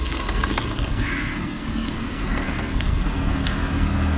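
Wind and road rumble on the microphone of a moving bicycle, a low steady rumble that grows louder near the end. Crows caw briefly about a second in.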